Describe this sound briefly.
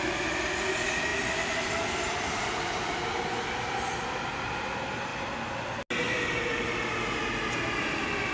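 Metro trains running through an underground station, with traction-motor whine over a steady rumble of wheels on rails.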